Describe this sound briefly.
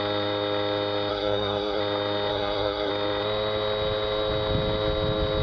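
Motor of a radio-controlled model boat running with a steady whine.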